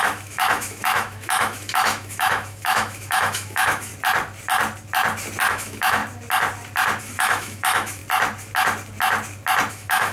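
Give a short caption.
Ping pong ball bouncing repeatedly on a robot's clear plastic plate.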